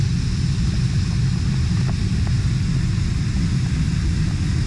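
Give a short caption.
Steady, loud rush of water flowing over the rocks of a forest stream.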